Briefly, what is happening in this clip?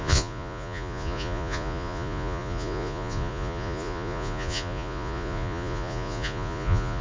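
Sharp plastic clicks and snaps as a pointed tool pries the back cover off a plastic light-dimmer module.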